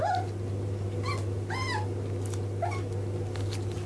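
Puppies whining in four short, high calls, the loudest one rising and falling about two seconds in.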